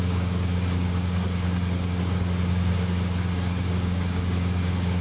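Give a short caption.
Cessna 172's piston engine and propeller running steadily with a deep, even hum, heard from inside the cabin.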